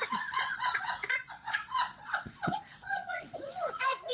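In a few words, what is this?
child laughter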